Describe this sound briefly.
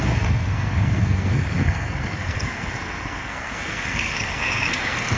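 Wind buffeting the microphone over the steady rumble of road traffic.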